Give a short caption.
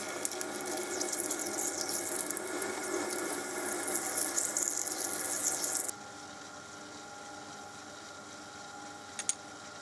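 Myford ML7 lathe parting off an aluminium bar with a high-speed steel parting blade: a steady cutting hiss and chatter over the lathe's running hum.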